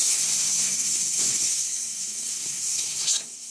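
Beef burger patties sizzling on a hot gas-grill grate, with a metal spatula scraping and clicking against the grate as they are turned over. A sharp scrape near the end, then the sizzle drops away briefly.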